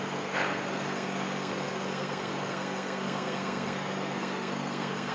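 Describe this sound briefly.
A steady low hum and hiss under the work at a coal forge, with two short scrapes.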